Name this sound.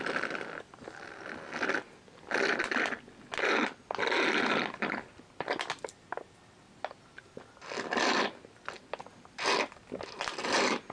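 foil pouch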